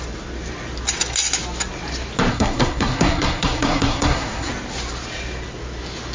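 A soap mold filled with freshly poured, swirled soap batter knocked down repeatedly on a glass cooktop, the usual way to settle the batter and knock out air bubbles. A few light clicks come about a second in, then a quick run of about a dozen sharp knocks over two seconds.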